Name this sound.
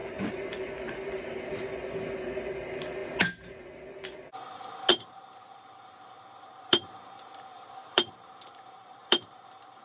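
hammer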